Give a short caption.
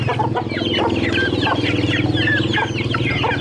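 A flock of chickens feeding together: a constant chorus of high, short chick peeps over hens clucking, with many short sharp clucks.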